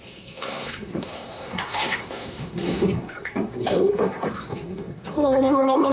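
Bathwater splashing and sloshing as toddlers play in a bathtub, with scattered small splashes and knocks from plastic cups. Near the end a young child's voice comes in loudly with a long held note.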